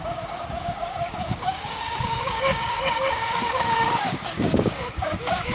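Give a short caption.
Small RC mono racing boat's Tenshock brushless electric motor whining at speed, with the hiss of its spray.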